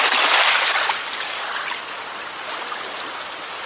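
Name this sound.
river water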